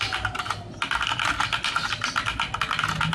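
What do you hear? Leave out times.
Fast, continuous typing on a Rantopad MXX tenkeyless mechanical keyboard with tactile Cherry MX Brown switches: a rapid stream of keystroke clacks with a few brief pauses between bursts.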